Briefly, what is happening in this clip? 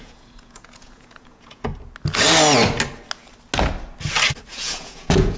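Cordless drill-driver driving short Phillips screws into a plywood drawer to fasten Blum slide locking devices.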